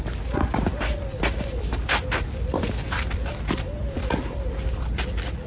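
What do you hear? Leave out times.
Tennis rally on a clay court.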